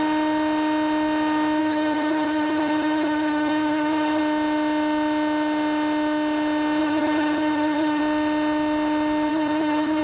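Electric motor and propeller of a radio-controlled FPV model aircraft, recorded from on board. It gives a loud, steady whine that holds one pitch at a constant throttle.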